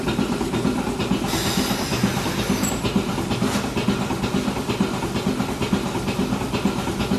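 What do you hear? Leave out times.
Goat milking machine running: steady vacuum hiss with the rapid rhythmic ticking of the pulsators.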